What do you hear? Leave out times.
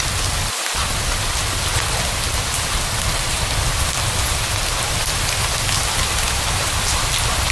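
Wood fire crackling in a fireplace: a steady hiss with scattered sharp pops and snaps, a few of them louder, over a low rumble.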